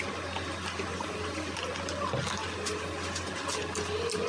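Eating sounds: a sip of milk tea through a straw and chewing on a mozzarella stick, with scattered small wet mouth clicks, a sharper pair about two and a half seconds in. A steady low hum runs underneath.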